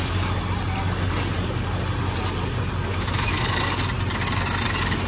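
An engine idling with a steady low hum, joined by a loud hissing rush from about three to five seconds in.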